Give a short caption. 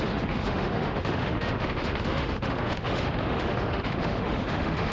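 Wind rushing and buffeting on a GoPro Hero 7 Black's microphone while riding a Honda Forza 125 scooter at road speed: a loud, steady, low rumble with quick flutters.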